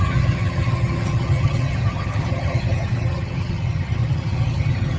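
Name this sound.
freight train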